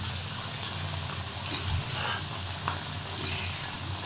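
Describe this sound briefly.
Potato tikkis frying in hot oil in a kadhai.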